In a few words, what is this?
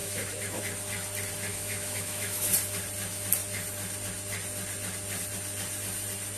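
hum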